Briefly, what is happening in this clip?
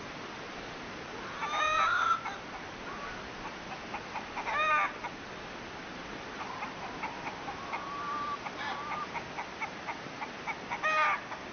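Domestic chickens calling.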